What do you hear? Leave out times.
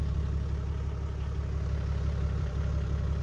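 Toyota Land Cruiser 80-series 24-valve diesel engine idling steadily, heard at its three-inch exhaust tailpipe.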